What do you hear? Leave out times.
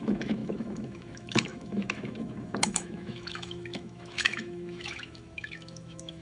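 Hands swishing and rubbing carrots in a bucket of water: soft irregular splashing and dripping, with a few sharp clicks.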